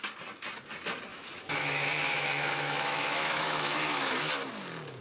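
Off-road motorcycle engine at high revs as a rider climbs a steep slope. It starts suddenly about a third of the way in, holds a steady pitch, then the revs fall away near the end. Before it, irregular crackles and knocks.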